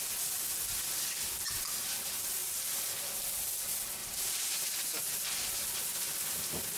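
Steady hiss and patter of water from a soft-wash hose, spraying onto the tile roof and running onto the wet patio, with a couple of sharp clicks about one and a half seconds in.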